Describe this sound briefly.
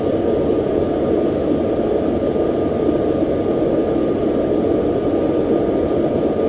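Steady rushing drone inside a U-2 reconnaissance jet's cockpit in flight: jet engine and airflow noise heard through the canopy, with a faint steady whine above it.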